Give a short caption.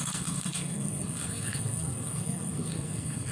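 A child biting and chewing a crisp kerupuk cracker.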